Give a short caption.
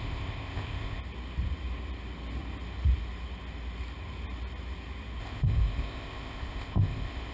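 Steady low rumble of running potato-washing plant machinery, with several sharp knocks scattered through.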